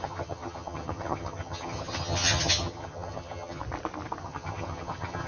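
Coconut-milk curry boiling in a pot, a fast patter of small popping bubbles. About one and a half seconds in, a louder rush of noise lasts about a second.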